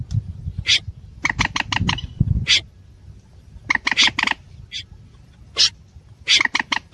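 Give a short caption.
Recorded wetland-bird calls of a moorhen and a snipe, played as a bird-trapping lure.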